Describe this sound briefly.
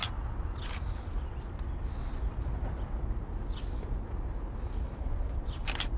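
Outdoor background.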